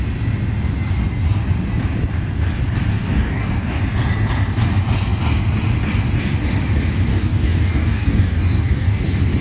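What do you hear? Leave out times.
Double-stack intermodal train's well cars rolling past close by: a steady rumble of steel wheels on the rails with a continuous clatter of clicks.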